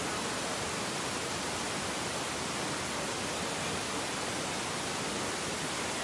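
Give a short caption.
Swollen, muddy river rushing over the rapids of a waterfall cascade: a steady, loud rush of white water with no breaks.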